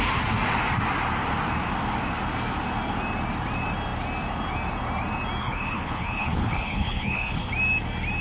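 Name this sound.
level crossing alarm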